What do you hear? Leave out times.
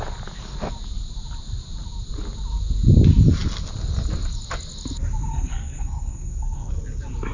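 Outdoor ambience.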